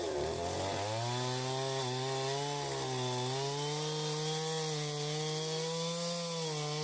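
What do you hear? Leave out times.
Stihl MS 660 two-stroke chainsaw with a 42-inch bar cutting through sawmill slab offcuts at full throttle. Its engine note drops and climbs back several times between cuts.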